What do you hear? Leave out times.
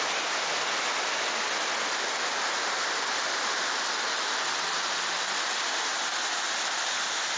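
Steady rush of water from a rocky stream cascading over boulders below a waterfall.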